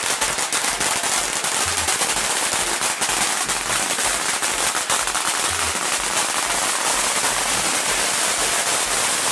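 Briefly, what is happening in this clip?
A long string of Chinese firecrackers going off in a continuous, rapid crackle of bangs that doesn't let up.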